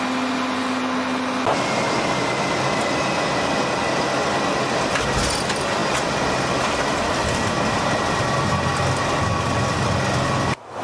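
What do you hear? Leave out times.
Steady jet aircraft noise with a held high whine and a lower hum, changing abruptly at several cuts.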